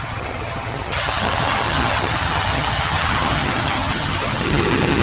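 Wind buffeting the microphone over the steady hiss of shallow surf, the low rumbling gusts growing louder near the end.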